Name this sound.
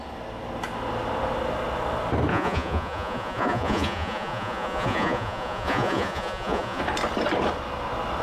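metal clanking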